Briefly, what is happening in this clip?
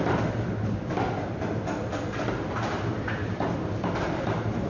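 A blade chopping through a stingray.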